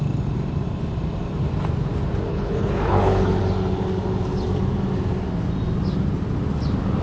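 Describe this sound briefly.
Street traffic: a steady rumble of vehicles, with cars and motorbikes passing now and then.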